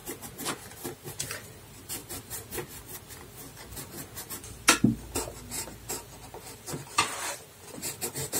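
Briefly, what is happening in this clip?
Coloured pencil scratching faintly on sketchbook paper in many short, repeated shading strokes.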